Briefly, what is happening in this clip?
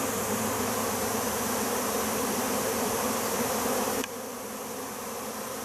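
Loud, steady buzzing of a large cloud of honey bees flying around and crowding onto a colander of wax to feed.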